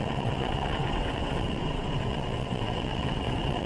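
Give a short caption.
Model railway freight train running steadily along the track, heard from a camera riding on one of its wagons: a continuous rumble of wheels on rail with a steady high whine and faint fine ticking over it.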